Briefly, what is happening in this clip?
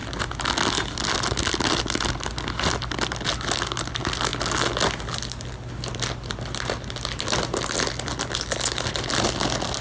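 Clear plastic wrapping being crinkled and torn off a spiral notebook.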